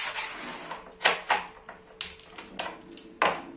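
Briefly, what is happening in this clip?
Carrom game.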